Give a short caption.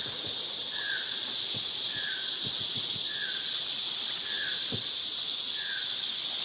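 Amazon rainforest ambience.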